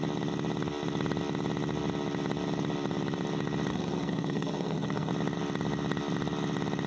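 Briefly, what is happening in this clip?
A 33cc backpack brushcutter engine being pull-started.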